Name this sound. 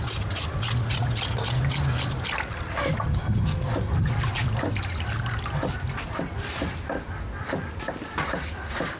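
washing water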